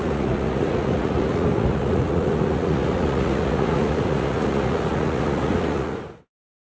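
Ocean surf washing onto a beach: a steady rush of small waves that cuts off abruptly about six seconds in.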